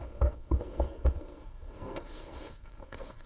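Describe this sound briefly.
A rubber stamp mounted on a clear acrylic block being tapped repeatedly onto an ink pad to ink it.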